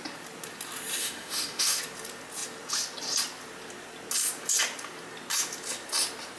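Close-up wet mouth sounds of eating seasoned chicken wings: sucking and licking sauce off fingers and pulling meat off a wing bone. A string of about ten short smacks, the loudest about two-thirds of the way through.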